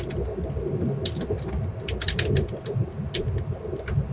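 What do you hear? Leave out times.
Computer keyboard typing: quick keystrokes in short irregular runs with pauses between them, over a low steady room hum.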